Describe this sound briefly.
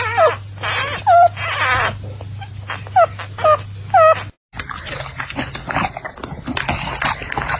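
A dachshund whimpering in a run of short, high whines whose pitch bends up and down.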